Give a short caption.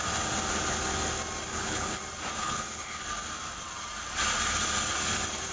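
Vertical band sawmill running and cutting through a durian log: a steady machine drone with a high whine.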